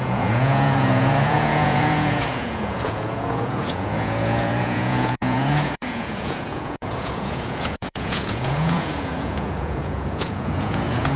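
A motor revving up and down over and over, its pitch rising and falling in slow arcs. The sound cuts out for an instant several times around the middle.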